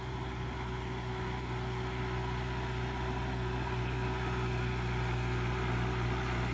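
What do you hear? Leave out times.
Tractor engine running steadily with a low, even note.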